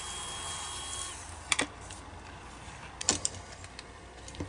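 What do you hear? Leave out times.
Small pen-sized electric drill working against the base of a diecast toy car.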